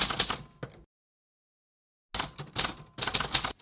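Typewriter keys clacking in quick runs, striking out a line of text: one run in the first second, a pause, then a second run about two seconds in that stops just before the end.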